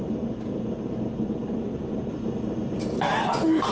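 Low steady room hum for about three seconds, then sudden loud bursts of voice: people reacting with sputtering and exclamations to a sip of vinegar-laced red cabbage solution.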